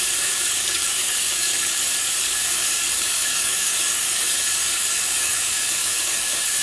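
Tap water running steadily from a sink faucet into a plastic wash basin as it fills.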